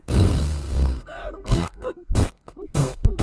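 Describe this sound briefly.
Puppet-film soundtrack.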